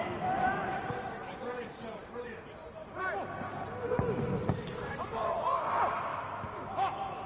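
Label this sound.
football players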